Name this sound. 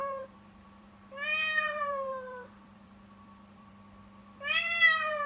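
cat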